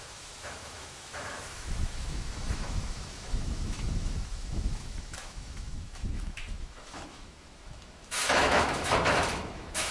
Sasino, along Chelst stream - containers
an abandoned, wrecked cargo container standing on the field. bent pieces of its body groaning in the wind. the whole structure overloaded by the gusts of wind tightens and weeps.
Poland